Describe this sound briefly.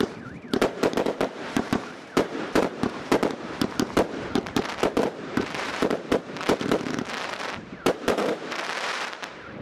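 Aerial fireworks firing in rapid succession.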